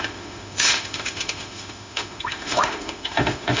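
Plastic clicks and light knocks as a clear plastic racking tube and bottling wand from a beer-brewing kit are handled. There is one sharp click about a second in, then a few fainter clicks near the end.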